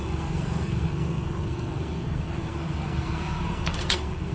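A steady low rumble like a running engine or passing traffic, with a single sharp click about four seconds in.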